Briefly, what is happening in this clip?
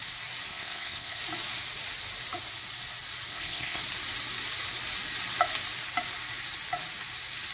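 Chopped bacon sizzling in a nonstick frying pan over medium heat. It is stirred with a slotted plastic spoon, and scattered light clicks run through the steady sizzle.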